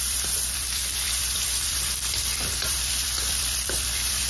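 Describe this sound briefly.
Sliced onions and ginger sautéing in an aluminium wok, with a steady sizzle.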